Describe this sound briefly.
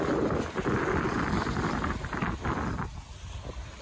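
Strong wind rumbling on the microphone over choppy water, with water splashing around a small boat.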